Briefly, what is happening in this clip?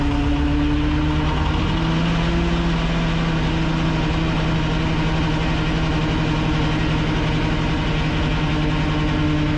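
Small inboard marine diesel engine catching on the starter and running steadily.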